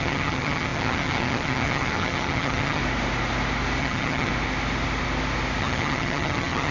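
Honda Civic Type R's turbocharged 2.0-litre four-cylinder running at a steady speed on a Dynapack hub dyno: a loud, even drone that holds its pitch.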